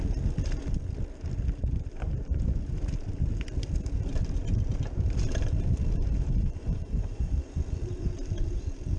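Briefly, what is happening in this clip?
Trek Marlin 5 hardtail mountain bike rolling fast downhill on a dirt and gravel trail: a steady rumble of tyres and rattling of the bike over the rough surface, with wind buffeting the microphone and a few sharper clatters over bumps.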